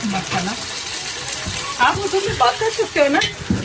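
Onions sizzling in a pot as chopped tomatoes and green chili are tipped in and stirred with a wooden spatula. A few short high voice sounds come in the second half and are the loudest part.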